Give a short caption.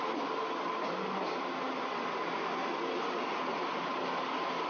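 A TRA Taroko Express (TEMU1000) tilting electric multiple unit rolling slowly alongside the platform as it arrives.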